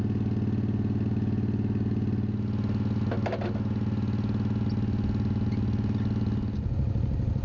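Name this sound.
drilling rig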